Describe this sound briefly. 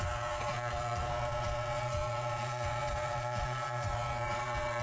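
Electric pet hair clippers buzzing steadily as they trim a miniature schnauzer's coat.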